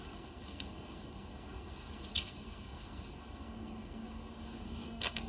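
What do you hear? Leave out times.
Bluedio T7 headphones clicking as the headband slider and earcups are adjusted by hand: five sharp clicks at irregular intervals.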